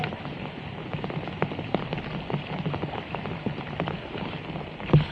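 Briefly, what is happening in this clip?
Steady heavy rain falling on a flooded road, with short splashes and sloshing as handfuls of wet leaves are pulled out of a clogged curbside drain.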